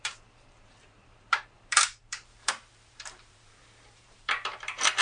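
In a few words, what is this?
spray can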